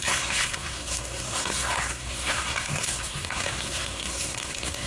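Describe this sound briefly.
Bare feet squelching and splashing through soft wet mud and shallow puddles, in irregular steps.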